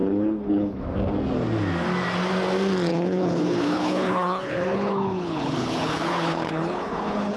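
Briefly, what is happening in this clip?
Rally car engines on a snow-and-ice circuit, revved hard through the corners, the pitch climbing and dropping over and over with throttle lifts and gear changes as the cars pass.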